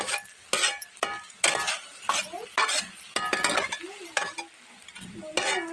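Metal spatula scraping and clinking against a steel kadhai as a potato and onion-greens curry is stirred, about two strokes a second, each stroke leaving a short metallic ring.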